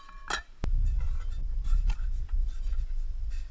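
Metal frying-pan ground pod ringing briefly with a clink as the gimbal head knocks against it, then a sharp click about half a second in and faint scraping ticks as the head is screwed onto the pan.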